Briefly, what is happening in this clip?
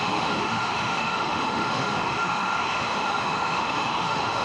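Jet engine running steadily at high power.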